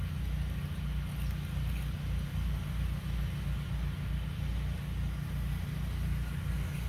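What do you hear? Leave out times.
Wind buffeting the microphone: a steady low rumble that flickers rapidly, with little else above it.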